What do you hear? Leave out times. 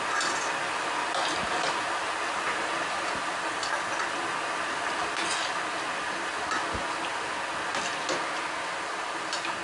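Metal ladle clinking against a stainless-steel bowl and cooking pot as curry is served, with irregular sharp clinks over a steady background noise.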